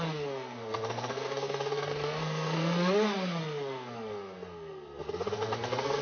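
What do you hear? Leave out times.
Dirt bike engines revving, the pitch climbing and dropping over and over as the throttle is opened and shut.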